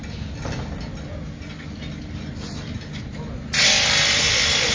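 Mechanical noise from a fairground ride being dismantled: a steady low hum, with a louder, even rushing noise that starts abruptly about three and a half seconds in.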